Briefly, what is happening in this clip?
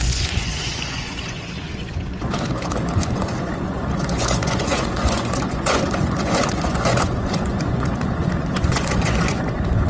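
Kitchen cooking sounds: a metal spoon stirring liquid in a small electric cooking pot, with clinks and scrapes against the bowl.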